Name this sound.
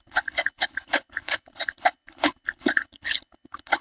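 stylus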